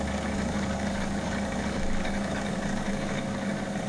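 A small machine's electric motor running with a steady hum. There is one short loud knock about two seconds in, and the lowest part of the hum drops away near the end.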